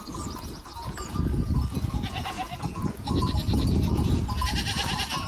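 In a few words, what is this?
goat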